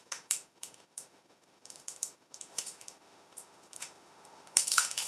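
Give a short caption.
Plastic bubble wrap crinkling and crackling as it is handled and pulled off a small cosmetics item.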